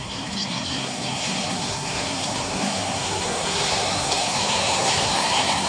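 Woodland ambience with small birds chirping. Near the end come two short rustles, a wild turkey scratching in dry leaves.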